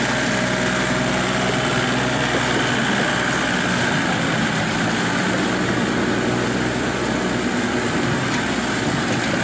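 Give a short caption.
Small Kubota compact tractor's diesel engine running steadily, with slight rises and falls in pitch, as it works an implement through deep paddy mud.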